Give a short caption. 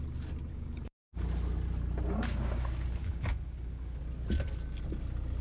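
A boat engine runs steadily with a low hum.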